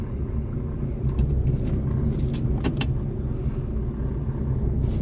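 Ford Verona's VW AP four-cylinder engine idling at a standstill, a steady low rumble heard inside the cabin, with a few light clicks or rattles near the middle.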